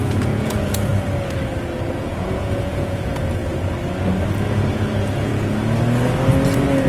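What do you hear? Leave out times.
Pickup truck engine running hard.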